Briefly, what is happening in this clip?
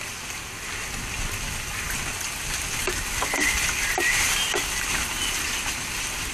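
Magpie pecking and scrabbling at a wire-mesh mealworm feeder.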